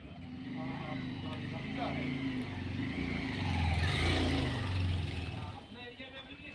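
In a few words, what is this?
vehicle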